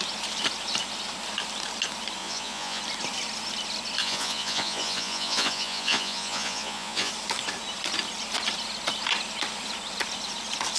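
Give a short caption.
Several hand hoes chopping and scraping into soil while weeding: irregular short strikes.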